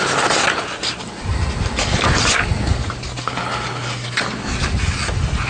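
Paper instruction pages being leafed through: soft rustling with a few sharp clicks, over a low steady hum through the middle.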